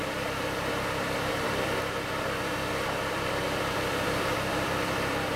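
Off-road 4x4 engine idling steadily, with an even low pulsing.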